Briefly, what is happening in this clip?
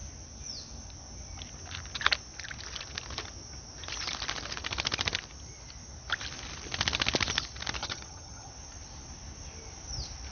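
Common myna bathing in a basin of water: repeated short bursts of splashing and wing-flapping, about ten in all, with a few short bird chirps.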